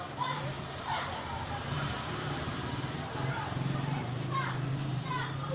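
Children's voices calling and chattering in the background, over a steady low hum.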